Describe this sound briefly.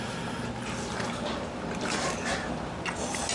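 Eating spicy noodles: chopsticks and spoon clicking and scraping against the bowls as the saucy noodles are stirred and eaten, in many irregular sharp clicks over a steady low hum.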